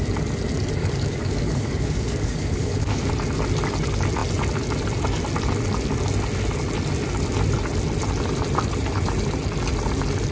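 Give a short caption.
Pork belly and vegetable soup at a rolling boil in an open pot: steady bubbling.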